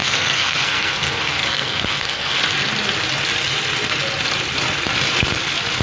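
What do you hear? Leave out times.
Chicken and potato cutlets shallow-frying in hot oil on a flat tawa griddle: a steady sizzle.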